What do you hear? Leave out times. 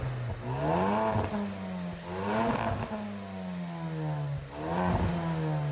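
Ford Focus ST's 2.0-litre turbocharged four-cylinder, fitted with an aftermarket induction kit, revved at standstill: four sharp blips that rise and fall, with a hiss at the top of each, the last one dropping away slowly.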